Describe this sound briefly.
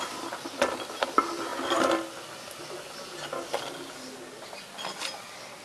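Metal spatula knocking and scraping against a steel frying pan as fried dal vadas are lifted out of the oil.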